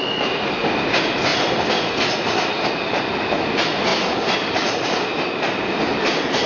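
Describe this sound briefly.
R160A subway train pulling out of a station and running past. A high whine from the traction motors shifts pitch in steps as the train gains speed, over the rumble and rapid clatter of wheels on the rails.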